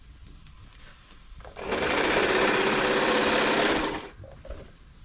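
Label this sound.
sewing machine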